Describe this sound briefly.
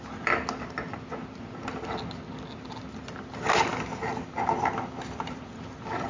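Thin printed foil wrapper crinkling and tearing as it is peeled off a small plastic toy capsule, with scattered sharp clicks.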